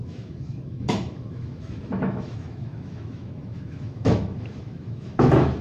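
Four separate knocks and thumps of a plywood sheet being handled and laid on a table saw top, the last and loudest near the end, over a steady low hum.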